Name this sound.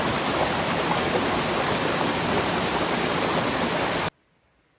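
stream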